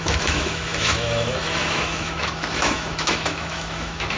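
Forklift running with a steady low hum, and several sharp knocks and clunks around it.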